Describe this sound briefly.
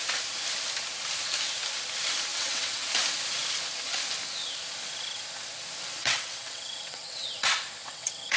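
A hand tool chopping.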